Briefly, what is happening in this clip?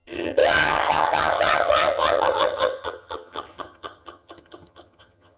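A man laughing uncontrollably in three long fits. Each fit starts loud with a high, squealing whoop and trails off into rapid, fading ha-ha pulses, with a brief near-silent gap before the last one.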